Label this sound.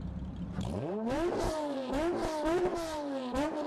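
car engine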